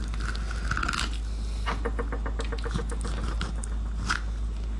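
Knife slicing a bluegill fillet away from the rib cage on a wooden cutting board: a cluster of light crackling strokes about a second in, a quick run of small clicks a second later, and a single click near the end, over a steady low hum.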